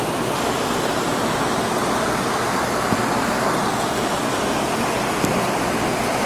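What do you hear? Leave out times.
Steady, even rushing of circulating aquarium water.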